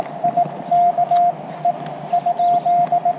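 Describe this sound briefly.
Morse code (CW) from a portable ham radio transceiver: a single-pitch beep keyed on and off in dots and dashes throughout, over faint band hiss.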